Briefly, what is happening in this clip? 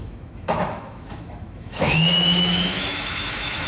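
Clicks and rustles of a tool bag being opened and a cordless drill being handled.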